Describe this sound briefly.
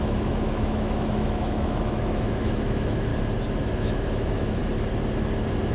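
Cessna 182's single piston engine and propeller droning steadily in flight, heard inside the cabin, with an even hum and no change in pitch.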